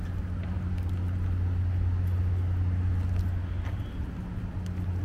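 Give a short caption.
A steady low engine-like hum, like machinery or an idling engine running.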